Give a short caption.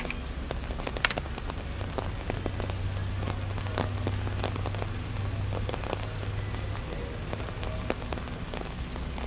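Steady rain falling on wet pavement.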